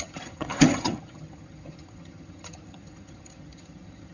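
Clicks and clatter of an AR-15 rifle and its sling being handled as a weapon light is fitted to the forend. The clicks are loudest about a second in, and only faint ticks follow.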